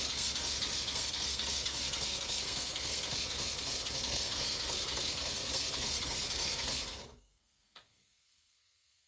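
Home-built three-cylinder compressed-air engine running on shop air: a loud rush of exhausting air with a fast even pulse, about four beats a second. It dies away about seven seconds in, followed by a single sharp click.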